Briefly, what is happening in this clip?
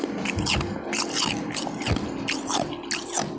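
A person biting and chewing refrozen powdery ice.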